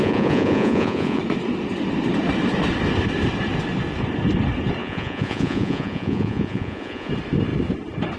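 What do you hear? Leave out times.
Corail passenger coaches of a departing Intercités train rolling past, wheels clicking over rail joints and points.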